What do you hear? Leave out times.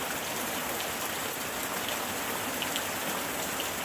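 Steady rain, an even continuous hiss with scattered small drop ticks.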